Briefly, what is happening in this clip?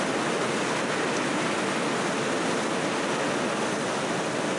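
Blizzard wind blowing steadily through pine boughs and bare branches, driving snow before it: an even, unbroken rush of noise.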